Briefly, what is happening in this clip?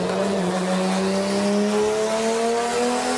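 Tuned Mk4 Toyota Supras with turbocharged 2JZ straight-six engines running flat out on chassis dynamometers.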